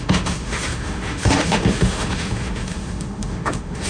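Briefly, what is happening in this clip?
Paper rustling and a few light taps as the sheets of a sticker book are lifted and handled.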